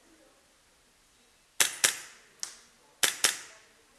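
Airsoft electric pistol firing five shots in sharp cracks, each with a short echo: a quick pair about two seconds in, a fainter single shot, then another quick pair a little after three seconds.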